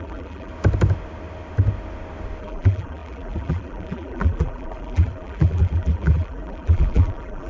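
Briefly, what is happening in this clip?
Typing on a computer keyboard: irregular key clicks and taps, with a faint steady hum underneath.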